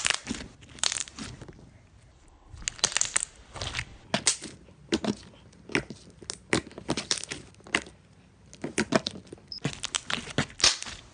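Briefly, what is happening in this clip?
Clear slime being squished and folded between the hands, making rapid, irregular clicks and pops.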